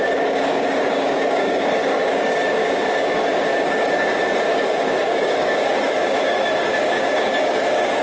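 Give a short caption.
Class 66 locomotive's EMD 710 two-stroke V12 diesel engine running steadily at idle just after start-up, heard close up in the engine room, with a steady high whine over its running.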